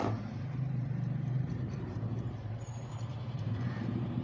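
A steady low engine hum, with one sharp click about a quarter of a second in.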